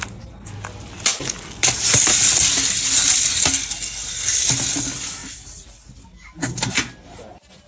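Dried maize kernels poured from a metal canister into the iron chamber of a popcorn cannon, a grainy rattling hiss, with several sharp metal clanks and knocks as the canister strikes the cannon's mouth.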